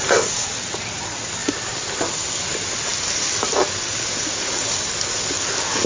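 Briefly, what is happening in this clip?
Radish strips sizzling steadily in hot oil in an iron karahi, with a wooden spatula stirring and scraping against the pan now and then.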